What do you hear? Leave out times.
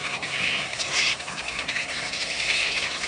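A crowd of vultures squabbling over a carcass: a steady, dense din of harsh hissing and chattering calls, with a few wavering squeals.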